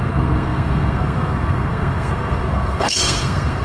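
A three wood striking a golf ball off the tee: one sharp crack about three seconds in, with a short ring after it, over a steady low background rumble.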